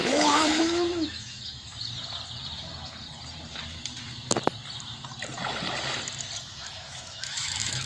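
Hooked fish splashing at the surface of the pond as it fights the line, in a spell at the start and another from about five and a half seconds in.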